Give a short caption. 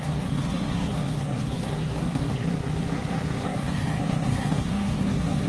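An engine running steadily, with the crackling arc of a wire-feed welder as it welds a caster swivel to a steel cart frame.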